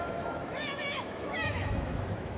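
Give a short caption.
Basketball being dribbled and bounced on a hardwood gym floor during play, with players and spectators calling out, all echoing around a large gymnasium.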